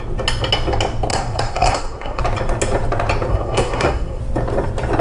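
Steel mounting rails and bolts of a TV wall-mount adapter plate clinking and scraping in a dense run of small metallic clicks as the bolts are turned in by hand into the TV's mounting holes.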